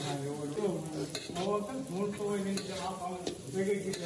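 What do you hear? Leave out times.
Shredded cabbage sizzling in a large iron kadai while a long wooden paddle stirs it, giving repeated scraping strokes against the pan. A wavering pitched sound runs underneath the whole time.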